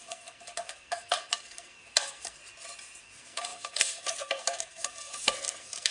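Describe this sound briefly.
Stainless steel juicer parts clinking and clattering as they are handled and fitted together: many short metallic knocks and scrapes with a light ring, coming in bursts.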